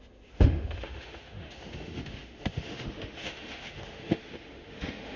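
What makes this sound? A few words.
explosion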